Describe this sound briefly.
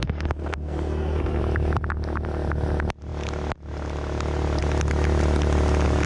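Small boat motor on a kayak running steadily at cruising speed, with heavy rain hissing on the river and the wake rushing by. The sound dips out briefly several times.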